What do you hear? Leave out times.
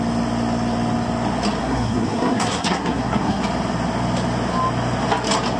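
Bobcat E32i mini excavator's diesel engine running with its hydraulics working the boom and arm.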